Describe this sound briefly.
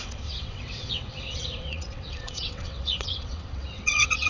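An Irish Setter licking and biting at a garden hose spray nozzle, with irregular clicks and laps.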